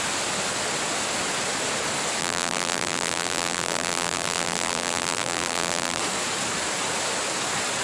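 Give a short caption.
Swollen mountain stream rushing over rocks, a loud steady whitewater rush close by; the stream is running high after a typhoon.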